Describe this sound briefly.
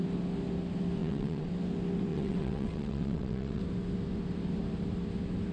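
Engine of a 20-foot Wellcraft center-console boat running steadily under way.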